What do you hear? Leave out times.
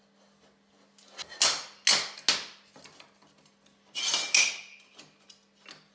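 Steel square tubing and magnetic welding holders knocking and snapping down onto a steel workbench.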